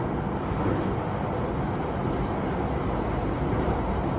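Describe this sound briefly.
Beijing Subway Line 10 train running through the tunnel, heard from inside the carriage: a loud, steady rumble of wheels on rail and running gear that holds without a break.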